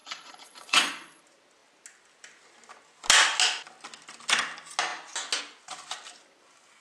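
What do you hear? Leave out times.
A screwdriver and fingers working on a small scale model car as it is taken apart: scattered clicks, taps and scrapes on its plastic and metal parts, with short pauses between.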